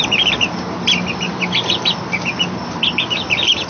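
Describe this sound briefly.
Young chicken pullets peeping and chirping in many short, high calls.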